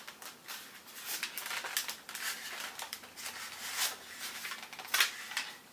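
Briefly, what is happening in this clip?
Hard plastic parts of a toy gel ball blaster clicking, knocking and rattling as they are handled and fitted together.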